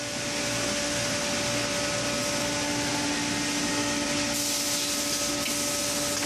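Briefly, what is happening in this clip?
Automatic rotary card press laminator running.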